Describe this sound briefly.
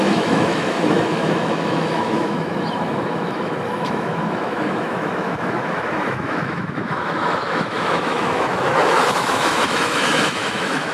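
Trams running on street track.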